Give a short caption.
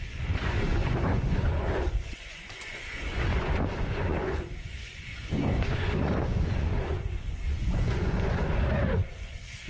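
Wind rushing over the camera microphone and knobby tyres rolling on packed dirt as a mountain bike rides a dirt jump line.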